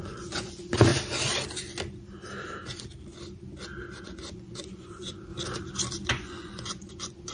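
Small hand edge tool scraping and shaving along the edges of thick dyed leather: faint scratches and light clicks, with one louder knock about half a second in.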